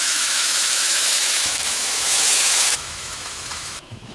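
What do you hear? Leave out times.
Chickens clucking.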